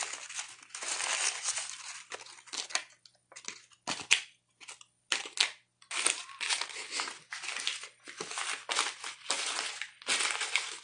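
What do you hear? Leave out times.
Paper banknotes crinkling and rustling in irregular bursts as a capuchin monkey crumples and rolls them in its hands.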